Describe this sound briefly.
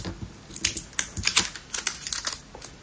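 Light clicks and scrapes of nail-stamping tools being handled: a plastic scraper card on a metal stamping plate, set down on the table.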